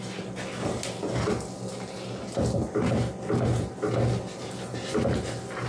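Wooden spoon knocking and scraping against a cooking pot as thick cornmeal is stirred and turned into the water, in irregular strokes, several close together in the middle of the stretch.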